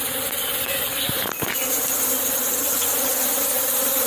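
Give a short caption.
A swarm of honeybees buzzing steadily at close range around a mesh swarm-catching bag.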